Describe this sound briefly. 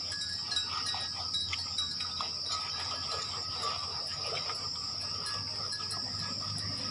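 A steady high-pitched insect drone, with faint, irregular small splashes and drips of water as wet skin is rubbed.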